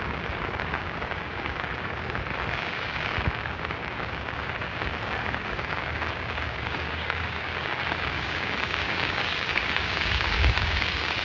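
Steady rain falling, an even hiss of fine drops.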